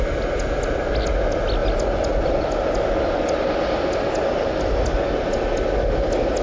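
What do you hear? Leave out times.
Steady hum of jet aircraft at an airport apron, with a low rumble underneath.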